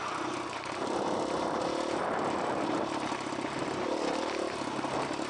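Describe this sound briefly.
Dirt bike engine running while being ridden.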